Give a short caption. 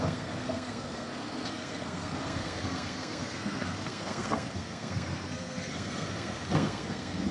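Diesel engines of large crawler excavators running steadily under load, with a few sharp clunks of rock and steel as a dump truck is loaded.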